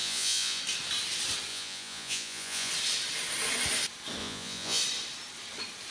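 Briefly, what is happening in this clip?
Servo cross-web labeller and packaging line running.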